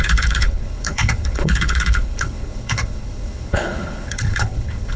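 Typing on a computer keyboard: bursts of quick keystrokes broken by short pauses and single key presses.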